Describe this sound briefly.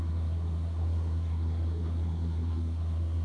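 Cessna 172's piston engine and propeller running steady at full takeoff power, heard from inside the cabin as a loud, deep, unchanging drone through the takeoff roll and initial climb.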